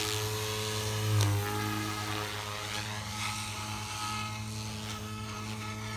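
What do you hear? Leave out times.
Electric RC helicopter (a Goblin 380 converted to a Goblin 420) in flight.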